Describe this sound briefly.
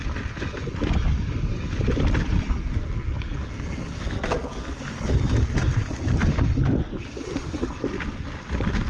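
Transition Patrol Carbon mountain bike descending a rough trail: low rumble of tyres on dirt and wind buffeting the chest-mounted microphone, broken by frequent sharp knocks and rattles as the bike runs over rocks and roots.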